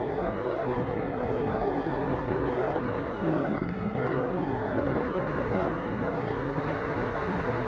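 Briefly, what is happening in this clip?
Paramotor engine and propeller running steadily in flight.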